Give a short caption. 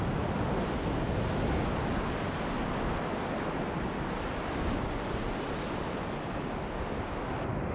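Sea surf breaking and washing over a rocky shore in a continuous loud rush, with wind buffeting the microphone.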